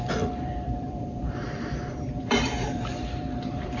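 Chef's knife mincing onion on a wooden cutting board: the last couple of chops come right at the start, then a single knock of the blade about two and a half seconds in.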